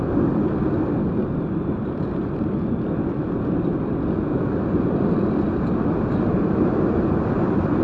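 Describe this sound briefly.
Airflow rushing over an RC glider's onboard camera as the glider flies with its electric motor off. The steady rush swells and fades a few times.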